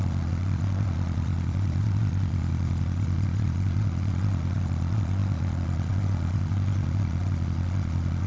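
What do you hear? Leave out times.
Kawasaki W800 Street's 773 cc air-cooled parallel-twin engine running through its stock exhaust while riding, holding a steady engine speed.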